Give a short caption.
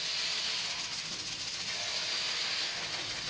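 Compressed air hissing from a hose-fed blow gun, swelling and dipping without stopping, as it blows residual coating powder out of a powder-coating booth's steel funnel during a colour change.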